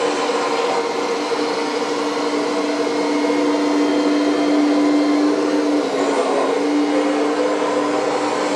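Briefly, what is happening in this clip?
Electric hydraulic pump of a radio-controlled Volvo EC480D model excavator whining steadily as the boom and grapple move.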